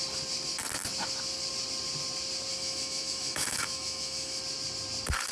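Three short bursts of clatter, a couple of seconds apart, over a steady high hiss and a faint hum.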